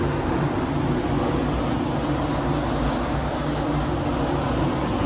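Paint spray booth's ventilation fans running: a steady, loud roar of rushing air. The high hiss drops away about four seconds in.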